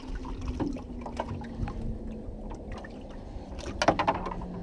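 Small dip net sloshing and splashing through the water of a boat's livewell, scooping for live shrimp bait, over a steady low hum. A louder cluster of splashes comes about four seconds in.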